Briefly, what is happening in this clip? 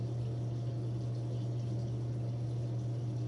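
Water running steadily from a bathroom sink tap into the basin, over a steady low hum.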